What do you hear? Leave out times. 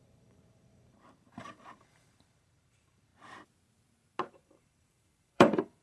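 Skincare bottles being handled on a wooden desk.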